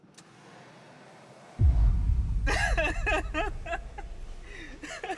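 A sudden loud low rumble about one and a half seconds in that slowly fades, with voices talking over it.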